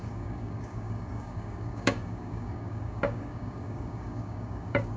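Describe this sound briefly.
Metal tweezers clicking sharply now and then, about six separate clicks spaced irregularly, over a steady low hum.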